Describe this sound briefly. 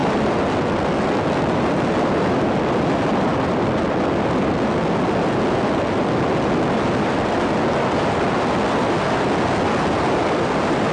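Steady wind rush over the microphone of a camera mounted on a moving vehicle at road speed.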